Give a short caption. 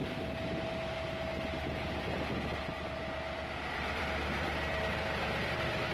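Diesel-hauled passenger train running past.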